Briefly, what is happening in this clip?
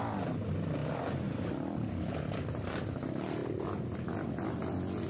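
Three Stomp pit bikes running together, revved as the riders pull away.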